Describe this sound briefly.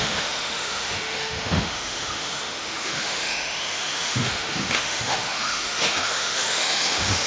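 1/10 scale electric off-road RC buggies racing: the high-pitched whine of their brushless motors rising and falling as they accelerate and brake, over a steady rush of noise, with a few short thuds.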